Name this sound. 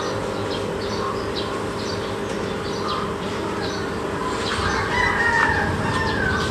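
rooster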